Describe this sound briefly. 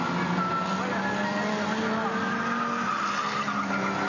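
A pack of banger-racing cars running hard around a tarmac oval, their engines revving up and down over one another with tyres skidding.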